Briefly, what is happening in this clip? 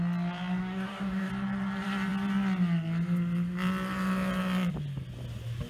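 Rally buggy engine revving hard across rough ground, its pitch climbing, holding and dropping as the driver works the throttle and changes gear.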